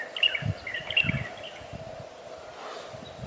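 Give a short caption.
Small birds chirping and twittering in short repeated phrases, with a steady faint hum underneath.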